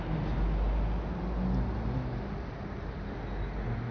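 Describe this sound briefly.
Road traffic noise.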